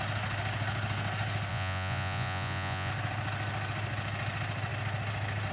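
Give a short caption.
Small engine of a homemade garden tractor running steadily as the tractor pulls ridging discs through the soil to make furrows.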